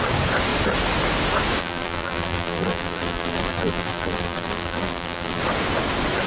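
Light, irregular taps and clicks of equipment being handled at a beehive, about ten in all, the sharpest near the end, over a faint steady hiss.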